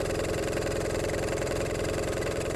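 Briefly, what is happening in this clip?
Onan MDJE two-cylinder diesel generator set running steadily at about its rated speed for 60 hertz output.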